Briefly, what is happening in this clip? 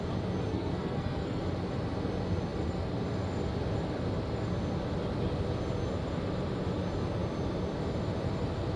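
Boeing 777-9 airliner with its two General Electric GE9X turbofans flying past: steady, even jet engine noise.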